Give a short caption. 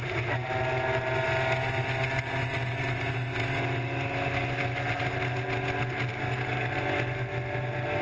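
BMW E36 325's M50 straight-six race engine heard from inside the cabin, running hard at high revs under load with its note climbing slowly.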